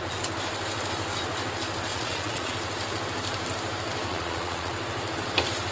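Potato rolls shallow-frying in oil on a nonstick tawa, giving a steady sizzling hiss over a low steady hum, with one light tap near the end.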